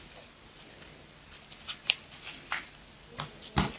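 Craft knife blade slicing into packed kinetic sand held in a plastic mould: a few quiet, short, crisp cutting crunches, the fullest and loudest near the end.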